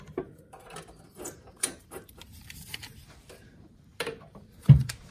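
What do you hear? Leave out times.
Light clicks and clatter of tools and parts being handled.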